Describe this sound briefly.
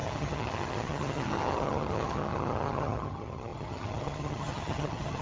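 Passenger carriage of a moving train running along the line.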